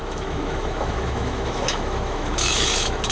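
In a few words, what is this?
fishing reel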